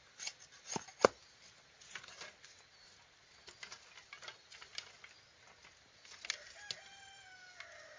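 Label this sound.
rooster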